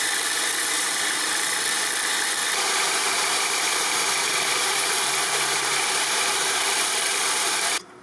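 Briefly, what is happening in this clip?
Electric power tool spinning a sanding disc while a wooden knife handle is sanded against it: a steady motor whine with the hiss of abrasive on wood.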